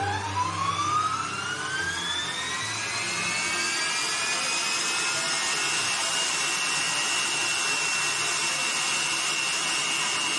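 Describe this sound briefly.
Electric stand mixer switched on.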